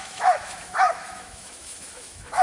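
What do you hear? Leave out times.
Groenendael Belgian Shepherd barking in short, sharp, high barks.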